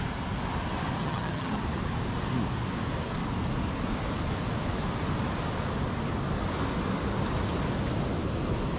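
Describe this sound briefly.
Ocean surf breaking and foamy wash running up over the sand, a steady rushing noise that swells and eases.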